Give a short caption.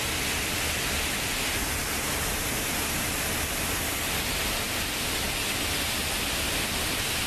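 Waterfall: a loud, steady rush of water falling over rock into a plunge pool.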